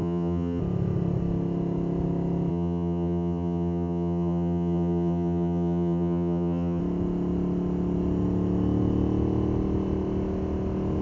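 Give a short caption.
1982 Moto Guzzi 850 Le Mans III's air-cooled V-twin running under way through Lafranconi Riservato Competizioni exhausts. Wind noise and valvetrain sound come through, picked up by a microphone wrapped in cotton cloth in a jacket pocket. The engine note climbs slowly, holds steady.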